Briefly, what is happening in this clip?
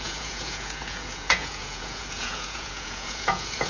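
Diced beef and vegetables sizzling in a stainless steel pot, a steady frying hiss, while a plastic spoon stirs them, with a few sharp clicks and scrapes of the spoon against the pot.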